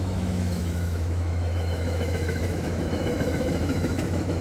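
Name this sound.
train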